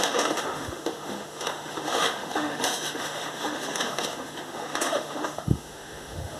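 Newspaper and torn cardboard crumpling and crinkling as they are pushed down by hand into a paper log press mould, in irregular crackles that die down near the end.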